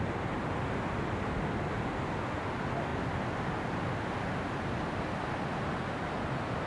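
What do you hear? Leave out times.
Krimml Waterfalls, a high alpine waterfall, with a large volume of water crashing down over rock in a loud, steady rush.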